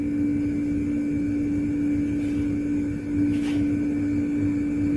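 A quiet, steady electrical hum on one low pitch, with two faint brief noises about two and a half and three and a half seconds in.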